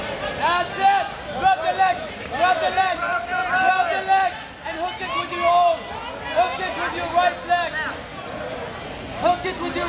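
Overlapping voices of several people calling out over crowd chatter, with no single clear speaker.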